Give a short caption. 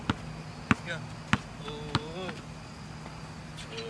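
Basketball bouncing on an outdoor hard court.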